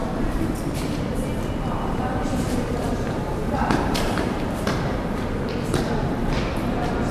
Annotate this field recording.
Bahnhof Hardbrücke, Zürich, Halle